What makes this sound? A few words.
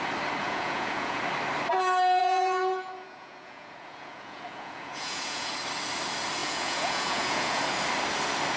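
train horn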